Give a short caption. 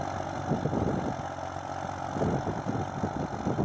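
Massey Ferguson 1035 tractor's three-cylinder diesel engine running under load as it pulls a tine cultivator through tilled soil. It grows louder as the tractor passes close.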